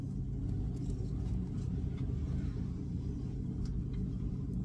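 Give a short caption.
Steady low hum of a kitchen fan, with a few faint ticks scattered through it.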